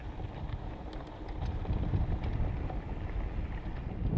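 Wind buffeting the microphone of a camera riding on a mountain bike, a low rumble that grows louder near the end, with faint ticks and rattles from the bike rolling over the dirt trail.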